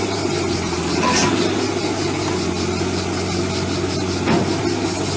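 Cat 301.8 mini excavator's diesel engine running steadily under load, with two sharp clanks, about a second in and again near the end, as the machine works its tracks and arm onto the truck bed.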